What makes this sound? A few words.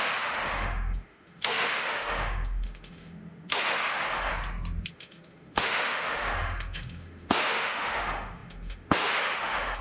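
carbine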